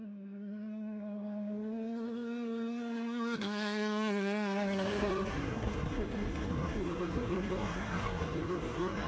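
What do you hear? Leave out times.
Off-road race buggy's engine at high revs, its pitch rising and falling as the throttle opens and closes through turns. The sound breaks off and changes abruptly several times where separate passes are joined.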